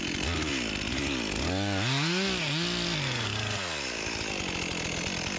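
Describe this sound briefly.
Stihl chainsaw cutting into the base of a standing tree trunk, its engine held at high speed under load.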